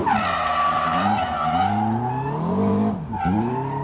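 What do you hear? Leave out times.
McLaren MP4-12C GT3's 3.8-litre twin-turbo V8 revving hard in a drift, its pitch rising and dropping again and again through quick gear shifts.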